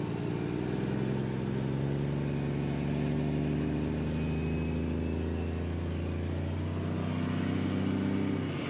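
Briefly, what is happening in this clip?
Heavy farm machinery engine running steadily.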